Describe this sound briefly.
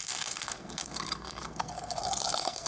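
Tortilla chips being bitten and chewed, crunching over and over.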